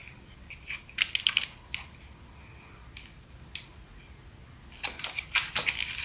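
Handling noise from an airsoft AR15 replica and its 3D-printed stock: two flurries of light clicks and taps, one about a second in and another about five seconds in.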